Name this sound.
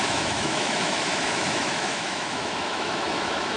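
stream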